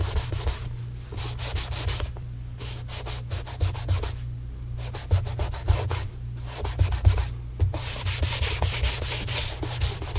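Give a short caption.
A cloth rubbed briskly back and forth over the leather upper of a tassel loafer: a dry, rapid swishing with a few short pauses.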